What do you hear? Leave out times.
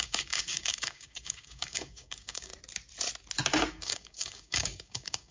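Foil wrapper of a Wild Card Matte basketball card pack being torn open by hand: crinkling and crackling.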